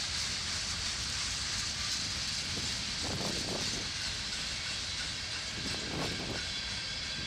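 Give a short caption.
Slow-moving freight train cars rolling past: a steady rumble of steel wheels on rail.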